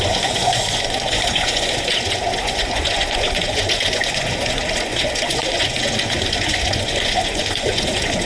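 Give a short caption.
Underwater sound picked up through a diving camera's housing: a steady low rumble with a fine crackle of tiny clicks.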